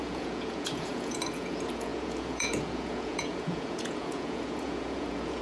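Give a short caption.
Close-up eating sounds.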